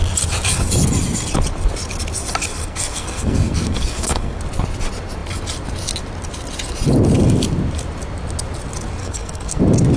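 A pen being forced through a hole in a styrofoam block, the foam giving faint, irregular scraping and creaking with scattered small clicks.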